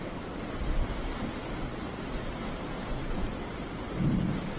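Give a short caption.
Heavy rain falling steadily with thunder rumbling in the background.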